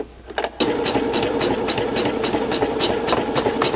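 Electric sewing machine starting up about a second in, then stitching a seam at a steady speed: a motor hum with a rapid, even ticking of the needle strokes.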